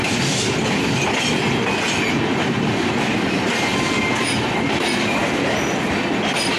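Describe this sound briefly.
Two Indian Railways passenger trains running side by side: a steady rumble and clickety-clack of wheels over rail joints, with the drone of the overtaking LHB train's diesel generator car running alongside.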